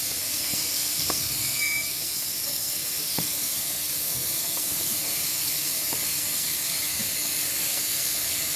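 Steady hiss of air being pumped through hoses into rubber marine airbags under a ship's hull, over a steady low machine hum, with a few faint knocks.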